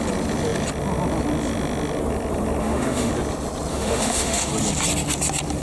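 Distant helicopter drone, a steady low rumble as it flies away. Handling clicks and rustle come near the end.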